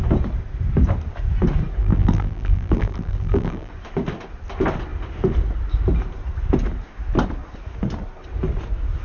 workum, het zool: marina, berth h - the city, the country & me: marina berth
short soundwalk over marina berth
the city, the country & me: august 1, 2012